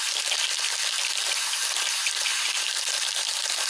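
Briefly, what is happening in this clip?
Fingers typing quickly on a laptop keyboard: a dense, irregular run of light key clicks over a faint hiss.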